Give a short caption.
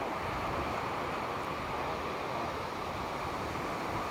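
Small sea waves breaking and washing up a sandy shore in a steady rushing hiss, with wind on the microphone.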